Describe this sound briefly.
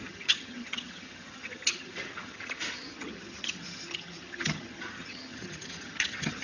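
Close-up mouth sounds of a person eating a boiled egg.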